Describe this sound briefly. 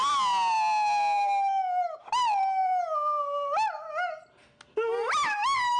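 Greyhound howling.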